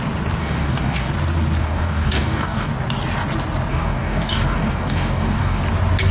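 Coconut milk simmering in a metal pan, with a few sharp clicks of a spatula against the pan as stirring begins near the end.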